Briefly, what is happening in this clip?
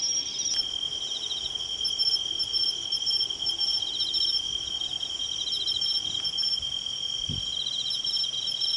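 Evening chorus of insects trilling, a steady high-pitched chirring with at least two singers at different pitches.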